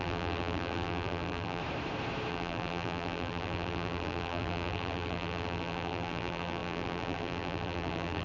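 Steady drone of an airfield ground power unit's engine running at constant speed, a low hum with a fainter high whine above it. It starts abruptly just after the opening.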